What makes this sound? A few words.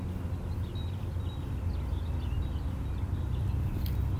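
birds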